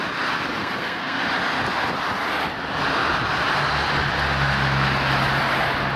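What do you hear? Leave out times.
Airbus A320 jet engines on landing.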